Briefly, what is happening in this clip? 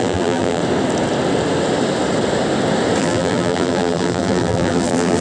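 Surf washing up on a sandy beach: a steady rushing hiss.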